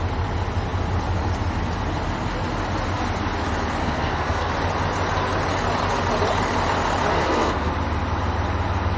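Diesel railcar engines running steadily beside the platform, a low drone with a wash of noise over it.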